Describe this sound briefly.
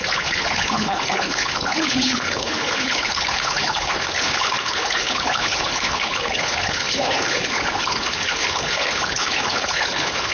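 Pedicure spa foot basin running, its whirlpool churning the water in a steady rush.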